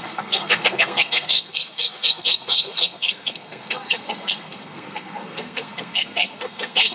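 A baby macaque crying in a rapid run of short, high-pitched calls, about four or five a second, breaking off about four and a half seconds in and starting again near the end.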